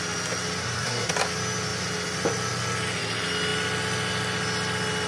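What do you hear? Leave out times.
Knuckleboom grapple truck's engine and hydraulics running steadily, with a constant whine over the engine hum, as the grapple picks up logs and pine branches.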